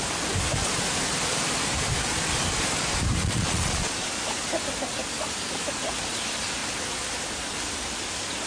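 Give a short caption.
Outdoor ambience.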